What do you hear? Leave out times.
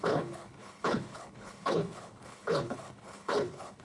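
Epson Stylus Photo R1900 inkjet printer, converted for direct-to-garment printing, printing on a T-shirt.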